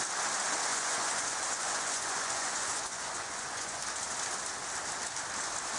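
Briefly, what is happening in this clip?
Small pea-sized hail falling heavily, a dense steady hiss of hailstones pattering on surfaces.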